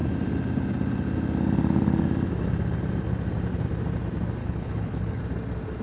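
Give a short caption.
Yamaha Road Star V-twin motorcycle engine running under way.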